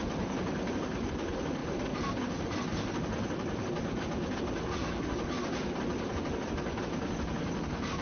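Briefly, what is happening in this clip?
Steam train running along the track: a steady rumble and rattle of wheels and running gear on the rails.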